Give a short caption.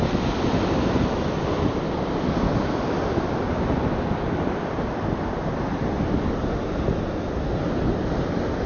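Wind buffeting the microphone over the steady wash of surf breaking on the shore.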